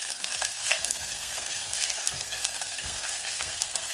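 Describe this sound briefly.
Sliced onions frying in oil in stainless-steel pans, sizzling steadily while a spoon stirs them.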